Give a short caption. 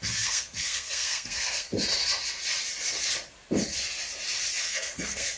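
Whiteboard marker scratching across a whiteboard as words are written by hand. A few short knocks come as the marker meets the board.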